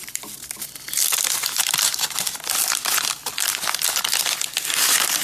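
Wax-paper wrapper of a 1986 Topps baseball card pack being torn open and crinkled by hand. A dense crackling starts about half a second in and stops just before the end.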